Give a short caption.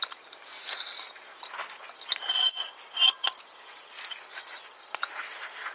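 Metal parts of an old car foot pump handled and taken apart by gloved hands.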